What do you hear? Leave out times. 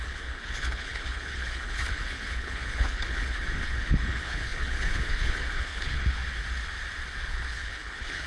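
Whitewater rushing and splashing close around a kayak running river rapids, picked up by a camera mounted on the kayak's bow, with low buffeting rumble and paddle splashes.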